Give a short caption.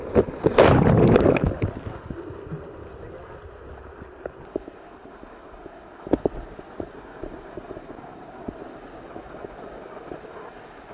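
Rushing waterfall water and spray striking a helmet-mounted camera, heard up close as a dense, crackling noise.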